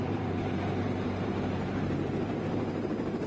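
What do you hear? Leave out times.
Steady engine and wind noise from the race's camera motorbike and camera helicopter.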